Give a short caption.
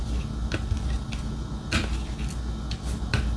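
Diamond painting drill pen tapping drills down onto the canvas, about a dozen sharp, irregularly spaced clicks.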